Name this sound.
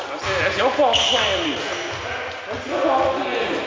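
basketball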